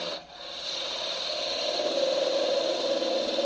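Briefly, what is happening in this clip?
A lathe knife cutting a spinning wooden spindle on an electric lathe, making a rasping, scraping cut.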